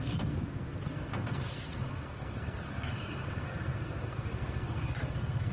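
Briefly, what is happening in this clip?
Steady low rumble of street traffic and motor engines, with a few short knocks and clinks from a steel ladle against a steel pot and a glass mug as sharbat is ladled out.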